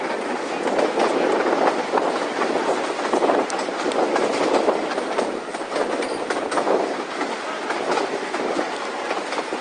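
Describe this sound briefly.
Narrow-gauge train running along the track, heard from an open carriage window: a steady rumble with the wheels clicking over the rail joints.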